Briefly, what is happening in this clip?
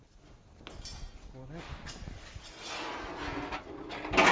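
A 1953 Oldsmobile steel dash being worked out of a car's interior by hand: light knocks and scuffs of sheet metal against the body.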